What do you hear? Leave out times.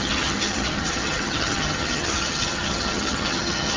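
Kitchen tap water running into a sink.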